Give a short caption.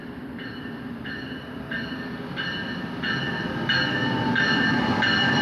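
An NJ Transit ALP-46A electric locomotive pulls a double-deck commuter train into the station.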